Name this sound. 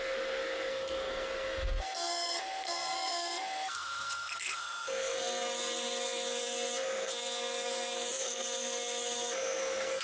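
TIG welder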